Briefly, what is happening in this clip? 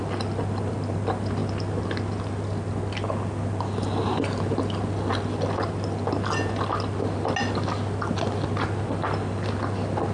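A person quietly chewing boiled pelmeni (Russian meat dumplings).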